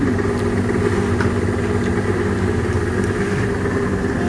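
Steady low machine hum with a few faint clicks of dishes and cutlery.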